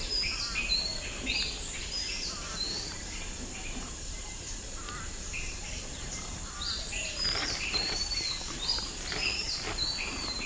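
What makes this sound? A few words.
birds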